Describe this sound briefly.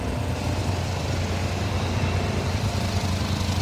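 MTD Yard Machines 17.5 hp riding lawn mower's engine running steadily as the mower is driven around, a constant low hum at an even level.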